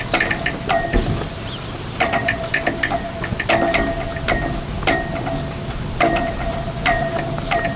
Richards Ave, Santa Fe, NM, USA - Two Flags Flapping on Poles
Two Flags in the wind atop Poles at the entrance of Santa Fe Community College. The ropes bang against the poles. Recorded with Zoom H4 and two Electro-Voice 635A/B Dynamic Omni-Directional mics.